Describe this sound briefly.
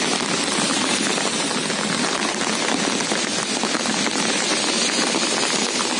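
Steady rain falling on the sea surface, an even, dense hiss of many drops.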